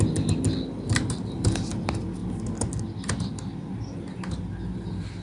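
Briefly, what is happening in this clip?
Light clicks and taps from handling small objects at a desk.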